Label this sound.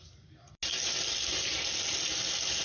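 water tap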